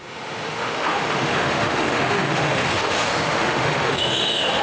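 Street traffic of cars and motorbikes passing on a wet road, a steady rushing noise that fades in over the first second. About four seconds in, a brief high-pitched tone sounds over it.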